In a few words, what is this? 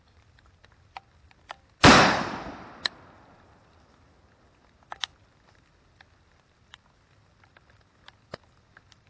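gunshot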